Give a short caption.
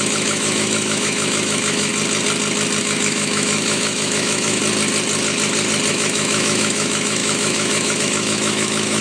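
Mini Moke's 81 hp BMC A-series four-cylinder engine running at a steady fast idle.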